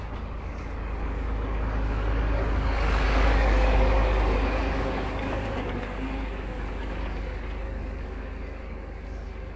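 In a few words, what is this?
vehicle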